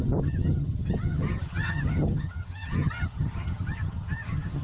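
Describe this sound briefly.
A flock of snow geese calls constantly, with many short, high honks, over a heavy rumble of gusting wind on the microphone.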